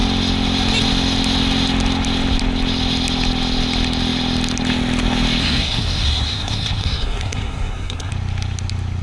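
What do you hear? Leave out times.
Yamaha Cygnus scooter's small single-cylinder engine cruising at a steady pitch, with a steady hiss and scattered light clicks.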